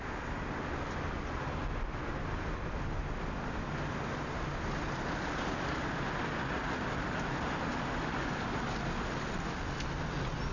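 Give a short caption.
Steady city street traffic: cars passing along a busy road, a continuous rushing noise with low engine hum.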